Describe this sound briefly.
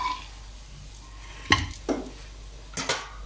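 Metal slotted spatula scraping and clinking against a frying pan as fried potato pancakes are lifted out, in scattered short strokes, with oil sizzling faintly underneath.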